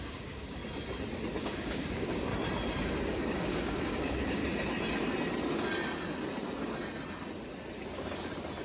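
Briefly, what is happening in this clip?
Freight train's covered hopper cars rolling past close by: a steady rumble of steel wheels on rail with clicks as the wheels cross rail joints, swelling and easing as the cars go by.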